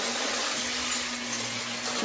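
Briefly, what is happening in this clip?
Bagless upright vacuum cleaner running steadily on carpet, with frequent crackles and rattles as small crunchy bits of debris are sucked up into the clear canister.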